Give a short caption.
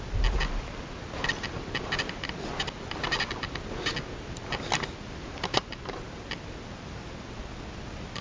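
Movement and handling noise of someone walking with a camera: scattered light clicks and rattles.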